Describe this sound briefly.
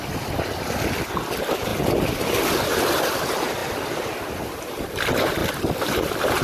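Shallow surf washing and foaming over sand, with wind buffeting the microphone.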